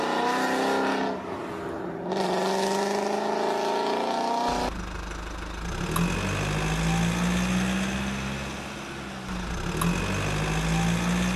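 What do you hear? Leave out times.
Car engine revving up again and again, its pitch climbing in long sweeps.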